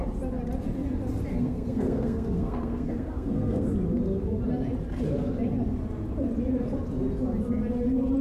Castello, Venezia, Italien - campo ruga
campo ruga, castello, venezia